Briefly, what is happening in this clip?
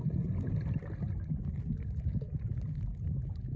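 Muffled underwater water noise: a steady low rumble with gurgling.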